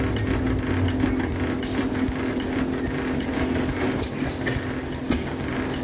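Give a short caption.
Hit-and-miss stationary gas engines running: a rapid, steady clatter of valve gear and igniter clicks over a low hum.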